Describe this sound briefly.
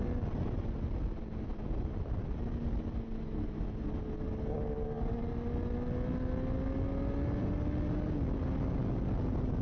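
Several sport motorcycle engines revving and blipping together, their pitch swinging up and down.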